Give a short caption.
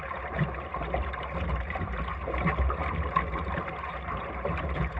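Water rushing and sloshing along the hull of an Optimist sailing dinghy under way, with a steady low rumble.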